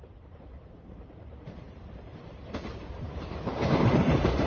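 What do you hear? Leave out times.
JR Shikoku 2700 series diesel limited express train approaching and passing close by, its engines and wheels running over the rails.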